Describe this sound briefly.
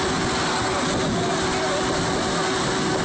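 Vermeer Navigator horizontal directional drilling rig's diesel engine running steadily, with a constant hum over the engine noise.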